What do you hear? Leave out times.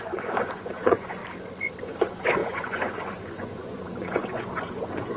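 Oars of a small rowboat dipping and pulling through the water.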